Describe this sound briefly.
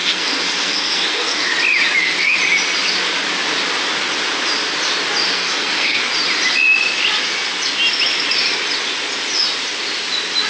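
Small birds singing.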